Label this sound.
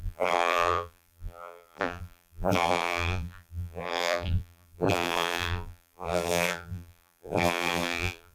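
breathing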